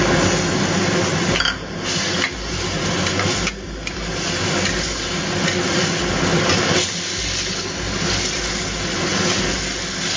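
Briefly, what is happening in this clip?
A stir-fry of cod and sugar snap peas sizzling in the pan while a spatula stirs and scrapes through it, the cornstarch slurry just added to thicken the sauce.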